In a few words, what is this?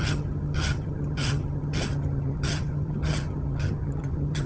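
marker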